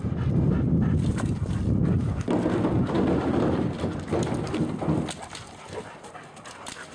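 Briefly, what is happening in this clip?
Dogs whimpering while moving through dry grass, with rustling and footstep noise.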